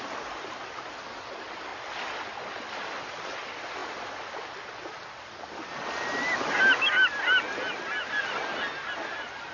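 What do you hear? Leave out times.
Ocean waves washing steadily.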